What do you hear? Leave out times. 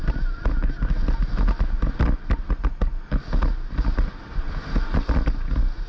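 Downhill mountain bike ridden fast over rough dirt and rocks, heard from a camera mounted on the bike or rider: a steady wind rush and low rumble on the microphone, with the bike rattling and knocking over the bumps in rapid, irregular cracks.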